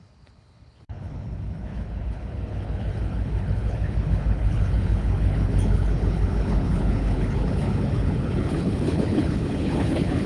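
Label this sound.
freight train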